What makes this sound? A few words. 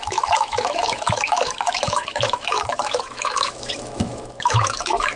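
pouring wine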